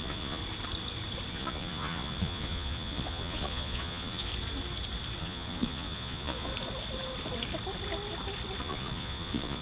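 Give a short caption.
Backyard chicken flock foraging: scattered soft clucks and the small ticks of pecking and scratching in dry soil, over a steady high-pitched whine and a low steady rumble of outdoor background.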